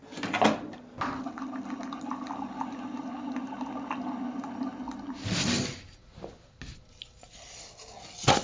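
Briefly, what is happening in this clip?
Keurig K140 single-serve pod coffee brewer brewing.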